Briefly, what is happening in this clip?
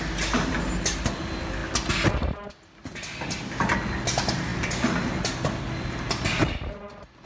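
Automatic webbing cutting and welding machine running through repeated cycles: clattering clicks and air hiss over a steady hum.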